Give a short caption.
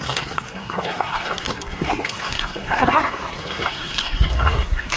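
Kayak paddle strokes.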